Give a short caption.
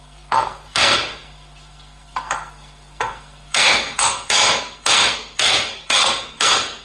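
Wooden mallet striking a steel tube drift to tap the outer bearing race into a Ferguson TE20 front wheel hub. A few spaced taps come first.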